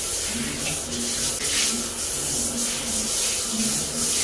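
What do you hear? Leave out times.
Handheld shower head spraying water onto a Boston terrier and the tiled shower floor, a steady hiss, with short low tones coming and going underneath.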